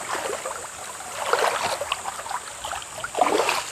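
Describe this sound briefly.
Legs wading through shallow stream water, sloshing and splashing in surges with the strides.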